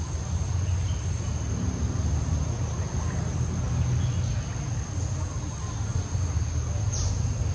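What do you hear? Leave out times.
A steady high-pitched insect drone over a low rumble.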